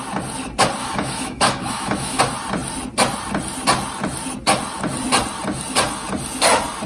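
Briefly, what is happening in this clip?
Epson EcoTank ET-3850 inkjet printer printing a color copy.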